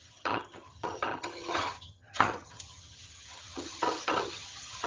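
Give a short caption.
Oil sizzling under a paratha frying on a flat non-stick pan, while a metal spatula scrapes, presses and taps it against the pan in irregular strokes.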